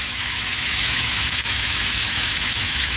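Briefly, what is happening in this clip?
Raw mutton-mince kebab patties sizzling as they shallow-fry in hot oil.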